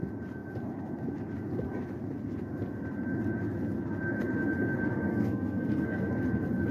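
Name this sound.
vehicle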